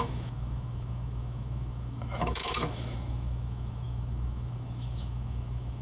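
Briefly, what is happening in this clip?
Two short bursts of sharp clattering knocks of parts being handled.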